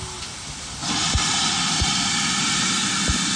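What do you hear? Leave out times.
GWR Large Prairie 2-6-2 tank engine No. 5199 running in with its train: irregular low knocks of wheels over rail joints and points.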